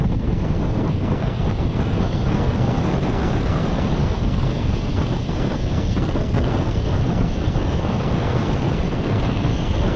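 Strong wind buffeting the microphone in a steady rush, over large storm waves breaking and washing up a shingle beach.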